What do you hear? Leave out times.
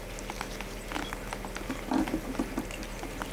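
Abyssinian cat licking and biting a paste treat from a squeeze pouch: irregular wet smacking and small clicks of tongue and teeth.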